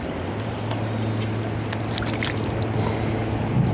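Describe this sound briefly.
A small bass thrashing and splashing at the water's surface on the angler's line.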